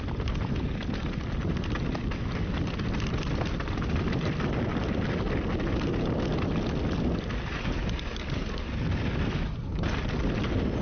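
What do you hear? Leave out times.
Wind buffeting the microphone over the rumble and clatter of a fast ride down a rough dirt trail: a constant low roar with irregular knocks and rattles, and no engine note.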